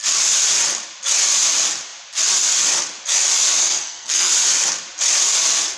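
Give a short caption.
Chunky-gauge knitting machine carriage being pushed back and forth across the needle bed, knitting straight rows.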